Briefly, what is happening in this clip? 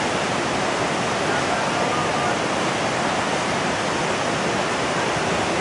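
Steady rush of a whitewater rapid, the river pouring over rock ledges and churning into white water.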